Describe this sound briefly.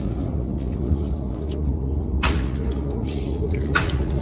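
Engine oil dripping and trickling from a loosened oil filter into a drain pan, with a few short sharp ticks scattered through.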